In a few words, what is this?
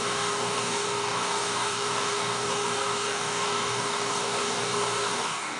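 vacuum cleaner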